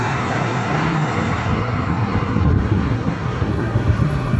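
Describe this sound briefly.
Running noise of a bus in motion heard from on board.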